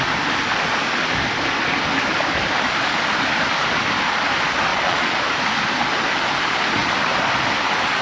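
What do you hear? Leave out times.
Steady rush of flowing water from a stream or river, an even hiss with no rhythm or breaks.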